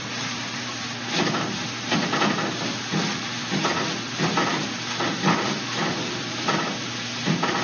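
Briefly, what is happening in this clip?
Food sizzling in a frying pan on a gas burner as it is stirred, with the utensil scraping and knocking against the pan at irregular moments.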